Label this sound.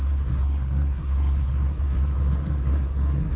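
boat engine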